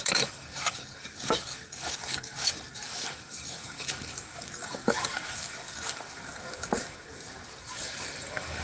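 Hands scooping masala paste off a steel plate and rubbing it into a whole raw chicken: a handful of sharp clicks and taps on the plate, a second or so apart, over a low background.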